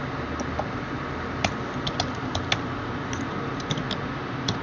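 Typing on a computer keyboard: a dozen or so light, irregular keystrokes, bunched toward the middle and later part, over a faint steady hiss.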